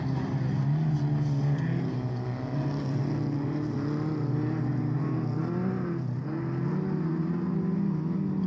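Several hotrod race cars' engines running hard as they race round the track, their pitch rising and falling with the throttle.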